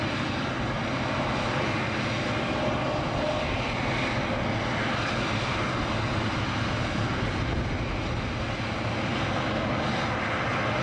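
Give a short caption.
Komatsu 930E haul truck's diesel engine running steadily as the truck raises its dump body, with a track-type dozer working alongside.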